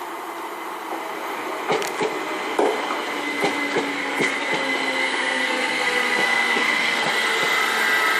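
Class 379 Electrostar electric multiple unit running past, its wheels clacking sharply over rail joints several times in the first half, then settling into a steady rumble with a high whine that grows louder as the coaches pass.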